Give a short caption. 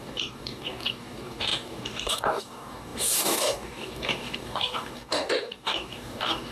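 Close-miked mukbang eating sounds: chewing.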